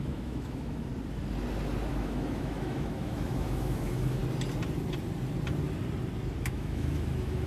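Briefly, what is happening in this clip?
Steady low rumble of motor-vehicle traffic, with a few short sharp clicks scattered through it.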